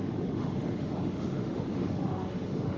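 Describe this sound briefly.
Steady cabin roar of a Boeing 737-800 in flight on approach, the sound of its CFM56-7B turbofan engines and airflow heard from a window seat beside the wing. Faint conversation sits under the roar.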